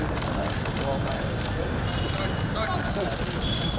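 Outdoor kick-about on grass: scattered shouts and voice fragments from the players and onlookers, with many short sharp clicks and taps at irregular times over a low rumble.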